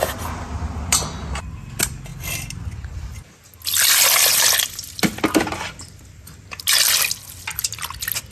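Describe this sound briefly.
Food prep on raw chicken feet: a knife knocking and clicking on a wooden chopping board as the claws are cut off, and the feet handled in a wet steel bowl.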